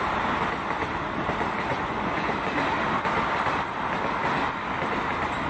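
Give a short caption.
Passenger train running through at speed close by.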